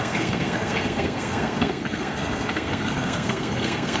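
A freight train's empty intermodal flat wagons rolling past close by: a steady, loud rumble of steel wheels on rail with the clickety-clack of wheels over rail joints.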